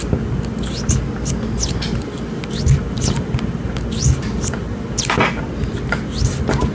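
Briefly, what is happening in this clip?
Irregular clicks and light knocks of a metal cleaning rod with a cloth patch being worked through a revolver's cylinder chambers, over a faint low steady hum.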